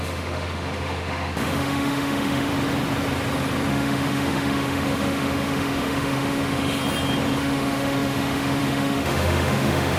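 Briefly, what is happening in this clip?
Heavy diesel engines of a Vögele asphalt paver and a Scania dump truck running steadily at a paving site.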